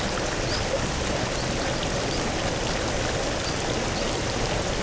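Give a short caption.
Steady rushing noise like a flowing stream, even and unbroken, with a few faint high chirps.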